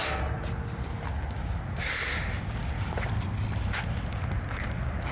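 Footsteps on a concrete walkway: a few soft scuffs and faint clicks, over a low steady rumble.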